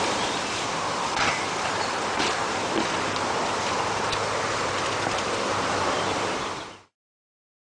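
Steady outdoor background noise with a few sharp knocks and clacks from a BMX bike on concrete, the loudest about a second in. The sound cuts off abruptly near the end.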